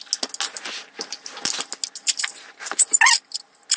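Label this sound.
handling noise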